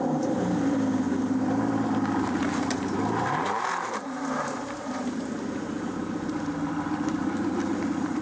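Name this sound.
car engine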